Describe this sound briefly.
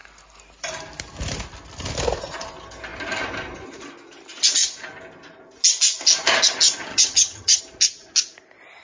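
Budgerigars calling.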